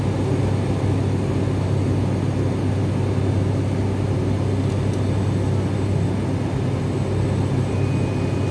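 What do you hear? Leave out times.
Turboprop airliner's engines and propellers heard from inside the passenger cabin in cruise: a loud, steady low drone.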